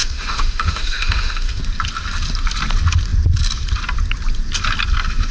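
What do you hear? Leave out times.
Sea water sloshing and gurgling against the hull of a small outrigger boat, with wind on the microphone. Irregular small knocks and splashes come through as a fishing net is worked over the side.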